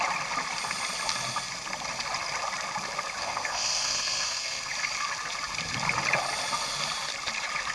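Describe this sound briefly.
Underwater ambience recorded on a dive camera: a steady fine crackle, typical of snapping shrimp on a reef.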